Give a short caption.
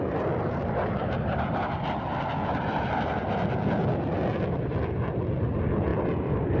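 F-16 Fighting Falcon's single turbofan jet engine during a flying display: loud, continuous jet noise with slowly sweeping shifts in pitch as the fighter moves about the sky.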